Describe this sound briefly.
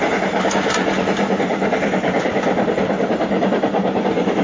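Steam locomotive 78019, a BR Standard Class 2 2-6-0, working hard up a steep bank. Rapid exhaust beats and the rumble of the train fade steadily as it pulls away up the gradient.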